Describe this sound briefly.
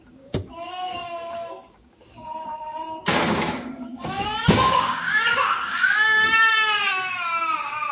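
Infant crying: a run of long, high-pitched wailing cries with short breaks for breath, from a baby who is teething and unwell.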